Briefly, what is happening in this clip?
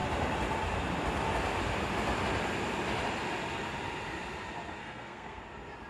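Seibu 20000 series electric commuter train pulling away: wheels running on the rails with a slowly rising motor whine.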